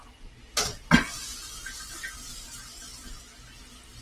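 Water poured faintly into a cooking pot to top up a soupy rice dish, with two short clanks of cookware about a second in.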